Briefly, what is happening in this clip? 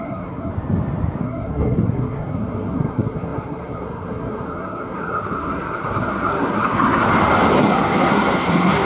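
Irish Rail 22000 Class InterCity Railcar, a diesel multiple unit, passing through the station at speed without stopping.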